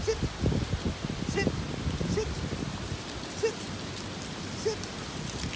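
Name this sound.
puppy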